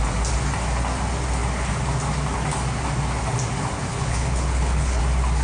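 Steady rain-like noise: an even hiss with scattered drip-like ticks over a low rumble.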